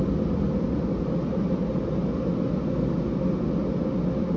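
Steady, loud rushing noise heard from inside a car, with a faint steady hum under it.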